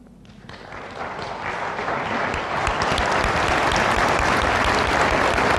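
Audience applauding. The applause starts softly and swells over the first couple of seconds into steady clapping, with a few sharp individual claps standing out.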